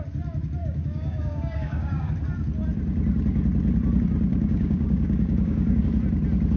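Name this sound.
ATV engine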